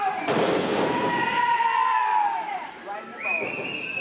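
A heavy thud about half a second in as a wrestler lands from a dive off the top turnbuckle into the ring, followed by the crowd cheering and shouting, with long drawn-out shouts and a high yell near the end.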